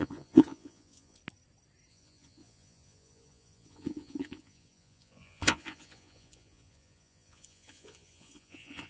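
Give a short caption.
Live fish being picked out of a nylon cast net on wet grass: irregular bursts of rustling, flapping and slapping, with quiet gaps between and a few sharp snaps.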